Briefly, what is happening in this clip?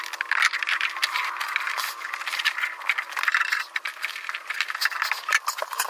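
Clicks, scrapes and rattles of hands working plastic hose and metal fittings on a saltwater-intake through-hull valve.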